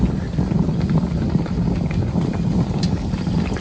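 Large tamale steamer pot on the heat: a steady low rumble with faint scattered crackle from the water in the bottom simmering only weakly, just topped up with more water.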